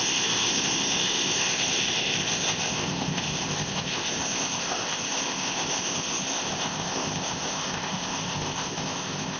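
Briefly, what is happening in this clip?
Boeing 737 jet engines running over a low rumble, with a steady high whine in two tones.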